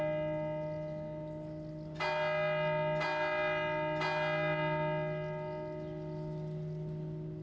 Soundscapes > Urban
250629 08h05 Albi Church of St. Salvy - Bells - MKE600
Subject : Recording the Church of St. Salvy with a shotgun mic aiming for the bells. Date YMD : 2025 June 29 Morning 08h05 (probably like 08h04 and 50s or there about.) Location : Church of St. Salvy Albi 81000 Tarn Occitanie France. Sennheiser MKE600 with stock windcover P48, no filter. Weather : Sunny no wind/cloud. Processing : Trimmed in Audacity. Notes : There’s “Pause Guitare” being installed. So you may hear construction work in the background.